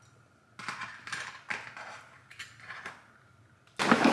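A fork scraping and tearing at a cooked chicken in a plastic tray: several short rustling scrapes, then a louder clatter of the plastic tray near the end as it is handled over a ceramic bowl.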